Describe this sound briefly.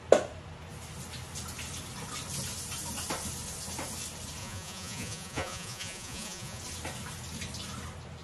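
Boiled mussel meats being handled and dropped into a glass bowl.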